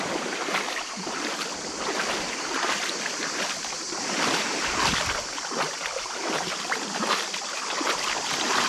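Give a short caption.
Small waves lapping and sloshing right at the camera in shallow sea water at a pebble shore, in irregular swells, with wind on the microphone.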